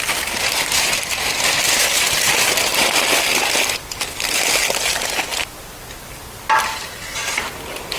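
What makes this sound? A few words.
aluminium foil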